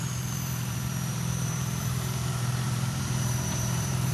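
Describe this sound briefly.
Competition pulling tractor's engine ticking over.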